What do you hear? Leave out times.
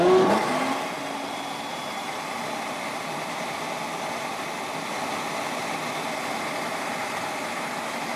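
Countertop electric blender mixing a chocolate cake batter.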